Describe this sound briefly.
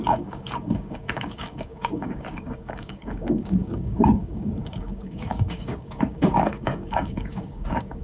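Close-up chewing and biting of a lump of chalk coated in clay paste: many short crisp crunches with wet chewing between them.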